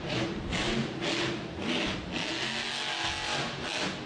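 Monster truck engine revving in short throttle bursts about twice a second, then held for a longer pull of over a second about two and a half seconds in, as the truck drives across dirt.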